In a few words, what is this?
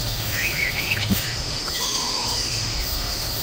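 insects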